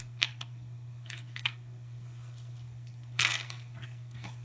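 Cardboard board-game pieces and a folded game board being handled and set down on a cloth-covered table: a few light clicks and taps, then a louder brief cardboard rustle about three and a half seconds in. A steady low hum runs underneath.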